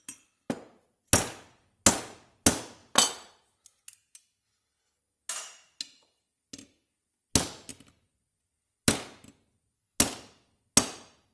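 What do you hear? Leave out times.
Hammer blows on brass scrap fittings, each a sharp metal strike that rings briefly.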